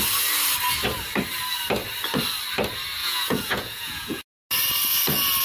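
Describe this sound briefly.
Repeated hammer and mallet blows on wood, knocking wooden wedges into a timber plank, over a hand-held electric circular saw that runs through most of it, its pitch wavering as it cuts.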